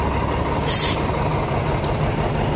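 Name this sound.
fire truck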